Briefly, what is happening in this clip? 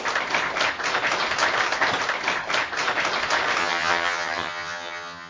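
Audience applauding, many hands clapping together.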